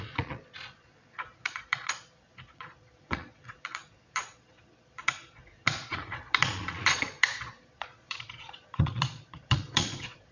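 Lego Technic plastic parts clicking and snapping as they are pressed together and handled: irregular sharp clicks, with a few dull knocks.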